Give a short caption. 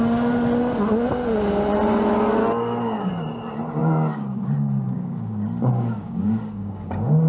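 Rally cars driven flat out on a gravel special stage, engines revving high and climbing in pitch through each gear, with sharp drops and re-climbs as the drivers lift, brake and shift for corners. Several short passes follow one another.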